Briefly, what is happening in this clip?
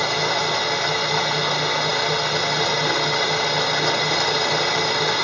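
Floor-standing drill press running steadily, its Forstner bit boring a flat-bottomed hole into a wooden block.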